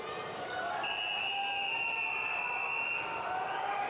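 A referee's whistle sounding one long, steady blast of a little over two seconds, starting about a second in, over crowd and voice noise in the pool hall. In swimming the long whistle is the signal for swimmers to step onto the starting blocks.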